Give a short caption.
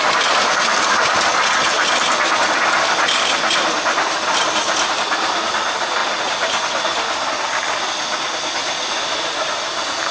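Narrow-gauge steam locomotive hissing steam as it hauls a train of carriages past, with wheel clicks over the rail joints.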